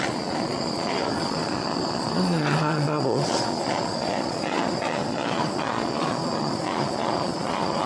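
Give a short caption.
Small handheld torch hissing steadily over wet acrylic paint, with many small crackles, to pop bubbles and bring up cells in the pour.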